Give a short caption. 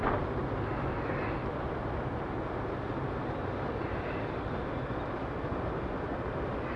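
Moving passenger train heard from inside, rumbling with some rattling clicks.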